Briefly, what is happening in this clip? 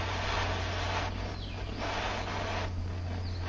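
Handheld gas torch flame hissing steadily as it heats the spine of a knife blade for a differential temper, the hiss dipping briefly several times.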